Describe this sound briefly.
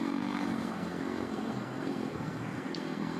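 Distant dirt bike engine on a motocross track, revving and easing off several times as the rider takes the circuit.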